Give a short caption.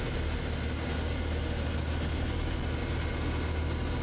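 Volvo B7TL double-decker bus on the move, heard from the upper deck: steady engine drone with road and body noise.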